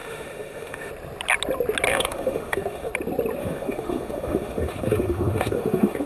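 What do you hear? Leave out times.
Water heard through a submerged action camera's housing.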